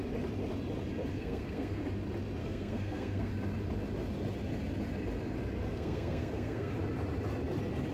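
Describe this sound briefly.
Freight cars (covered hoppers, tank cars and boxcars) rolling past, with a steady rumble of steel wheels on the rails and the clickety-clack of wheels over rail joints.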